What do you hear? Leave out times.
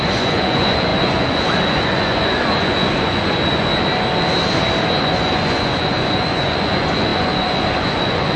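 Steady outdoor ambient noise: an even rumble with a thin, steady high whine over it and no single event standing out.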